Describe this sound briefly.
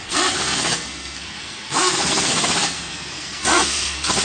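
Pneumatic assembly tools and air lines hissing with compressed air in bursts of varying length.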